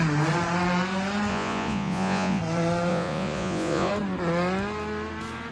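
Tubular off-road buggy's engine revving hard as it drives past on a dirt track, its pitch rising and dropping back twice with the throttle, then fading as it moves away.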